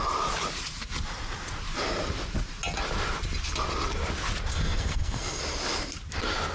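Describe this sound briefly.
A man breathing heavily close to the microphone, in repeated noisy breaths, while climbing and moving on an aluminium ladder.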